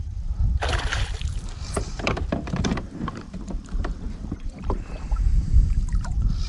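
A hooked fish splashing at the surface while being played on a fly rod, in short bursts about half a second in and again near the end, with a run of sharp clicks and knocks in between. A low wind rumble on the microphone runs under it.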